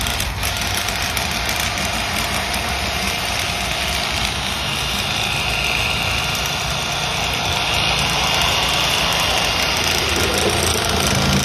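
A motor running steadily with a dense hiss, starting abruptly and growing slightly louder toward the end.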